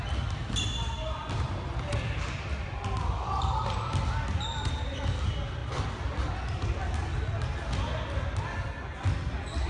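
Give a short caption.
Pickup basketball game in a gymnasium: a basketball bouncing on the hardwood floor in repeated sharp knocks, with players shouting and talking, all echoing in the large hall.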